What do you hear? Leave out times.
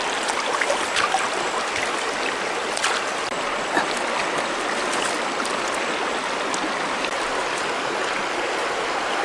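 A shallow river running steadily over stones.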